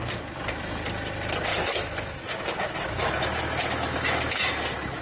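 A steady low machine hum, with frequent clicks and rattles as round multi-pin cable connectors and cables are handled and fitted to a plasma cutter's connector panel.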